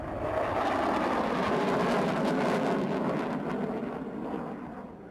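Loud jet noise from a General Dynamics F-111's twin TF30 turbofans in afterburner as it passes and climbs away. The noise swells, drops in pitch, and fades near the end.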